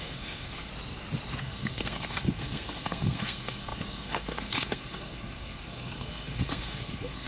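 Scattered light clicks and knocks of hands and a tool handling the plastic housing of an electric knapsack sprayer, the loudest a little before the five-second mark. Under them runs a steady background of insects chirping in a pulsing rhythm about twice a second.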